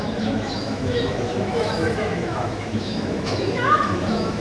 Am Abend in einer Seitenstrasse. Die Insel ist Autofrei.
Mai 2003